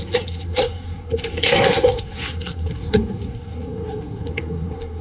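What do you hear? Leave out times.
Clinks and knocks of small metal parts and tools being handled.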